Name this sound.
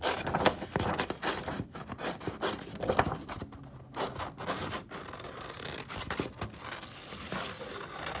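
scissors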